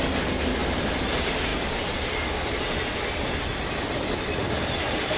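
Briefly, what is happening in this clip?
Double-stack intermodal container train passing close by: a steady rumble and clatter of the cars' wheels on the rails.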